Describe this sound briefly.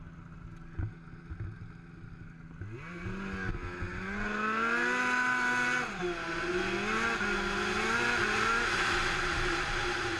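Turbocharged Arctic Cat M1000 snowmobile's two-stroke twin engine heard from on board.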